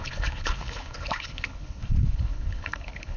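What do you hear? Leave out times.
Hands groping and splashing in shallow muddy water, with many small irregular splashes and trickles.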